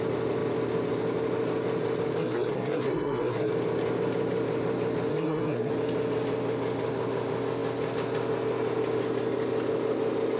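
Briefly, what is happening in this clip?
Bench drill press running steadily while a coring bit is fed into a human femur bone slab, a constant motor hum with several fixed tones.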